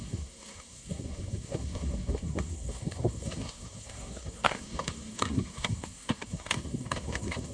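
Hoofbeats of an Arabian horse cantering over dry, rocky ground, an uneven run of sharp knocks with low thuds under them.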